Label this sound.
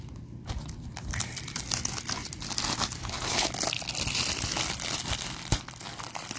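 shrink wrap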